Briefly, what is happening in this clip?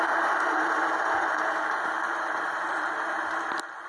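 Jet aircraft flying over in formation.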